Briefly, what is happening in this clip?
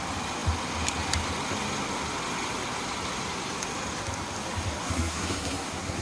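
Steady outdoor background noise.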